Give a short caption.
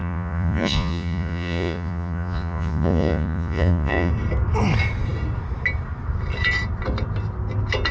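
Steel clinks and knocks as a square steel table leg with a caster is turned and set on the perforated steel top of a fixture welding table, with loose bolts and washers rattling.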